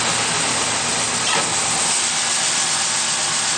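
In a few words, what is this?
rice mill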